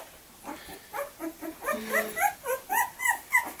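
Young boxer puppy whimpering: a quick run of short, high squeaks, a few a second, starting about a second in.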